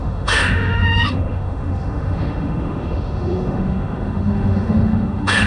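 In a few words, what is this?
animal call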